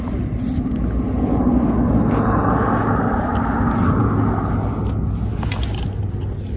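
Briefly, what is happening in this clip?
Casting with a baitcasting reel.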